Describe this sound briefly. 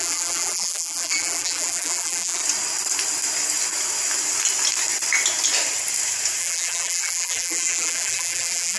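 Poori dough deep-frying in hot oil: a steady sizzle full of small crackles and pops, which starts as a fresh round of dough goes into the oil. A few sharper clicks come from a perforated metal slotted spoon pressing and basting the poori in the pan.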